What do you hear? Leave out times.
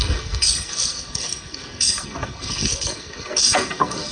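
Scattered knocks and clinks of construction work on bamboo scaffolding and a steel rebar beam cage.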